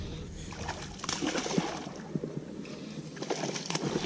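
A hooked bass splashing and thrashing at the water's surface as it is reeled in to the boat, with scattered small clicks and knocks.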